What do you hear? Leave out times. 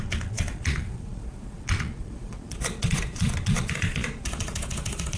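Typing on a TGR Jane 2 CE mechanical keyboard with lubed Cream linear switches on UHMWPE stems, an FR4 half plate and BSP keycaps: a fast, continuous run of keystrokes broken by a few short pauses.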